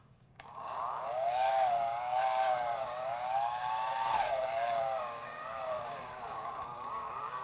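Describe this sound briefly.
Electric hand mixer running, its motor whine rising and falling in pitch as the beaters churn a thick mix of whipped topping and crunchy peanut butter.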